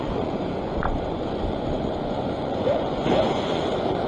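Surf washing and churning over a rock ledge: a steady rush of breaking water. Two brief sharper sounds cut through it, about a second in and just after three seconds, the second the louder.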